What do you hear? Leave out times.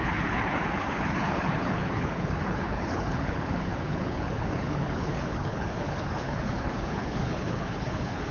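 Street traffic noise.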